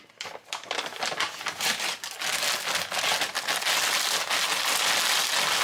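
Plastic food packaging crinkling as it is handled, ending on a bag of tropical fruit: a dense crackle that grows louder over the first two seconds and then holds.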